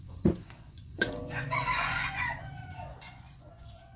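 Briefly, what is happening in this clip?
Chickens in the background.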